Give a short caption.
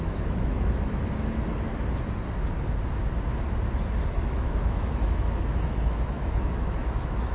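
Outdoor ambience: a steady low rumble with faint, brief high chirps from small birds.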